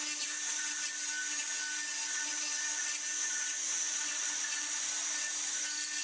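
Stone CNC router's spindle and cutter grinding into a rotating stone workpiece under a water-spray coolant: a steady high whine over a constant hiss.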